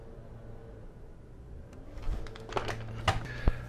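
Handling noise on a workbench: a plastic RC monster truck being set down, with several light clicks and knocks in the second half.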